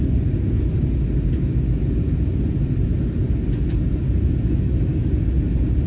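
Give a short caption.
Airliner cabin noise in flight.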